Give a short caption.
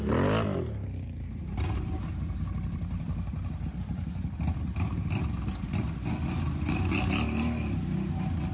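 Can-Am ATV engines revving in a muddy creek.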